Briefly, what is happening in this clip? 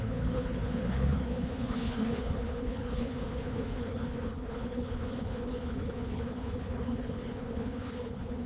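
Honey bee swarm cluster, just cut down on its branch, humming steadily with the buzz of thousands of bees.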